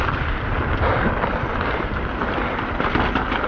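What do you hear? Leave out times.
Wind buffeting an action camera's microphone at riding speed, a steady low rumble, over the tyre noise and frequent clicks and knocks of a Commencal Clash mountain bike rattling down a wet, rough dirt trail.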